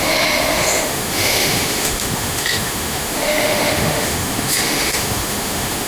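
A man breathing audibly in slow breaths while he handles a plastic bottle and a glass on a table, with a few light clicks and taps and one soft thump near the start.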